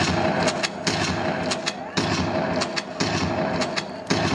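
Rapid, irregular gunshots, a dozen or more sharp cracks in under five seconds, over a steady rumble and hum, as in a staged battle scene.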